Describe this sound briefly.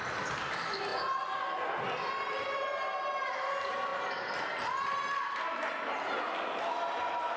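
Basketball game play: a ball being dribbled and bounced on the court floor, with indistinct voices of players and spectators calling out over it.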